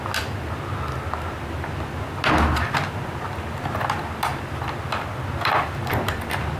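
Irregular small plastic and metal clicks and taps from fingers working inside a laptop's underside: the wireless card's two antenna leads being unclipped and the card pulled from its slot. There are about seven clicks, the loudest a little over two seconds in.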